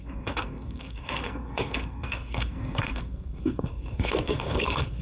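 Paper bills rustling and a clear plastic binder envelope crinkling as a stack of money is slid into the pocket and pressed flat. Scattered soft crackles, with a few louder crinkles near the end.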